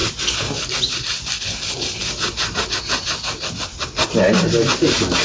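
A bristle shoe brush swept briskly back and forth across leather loafers, buffing them during a shoe shine: rapid, even brushing strokes, several a second. A voice speaks briefly near the end.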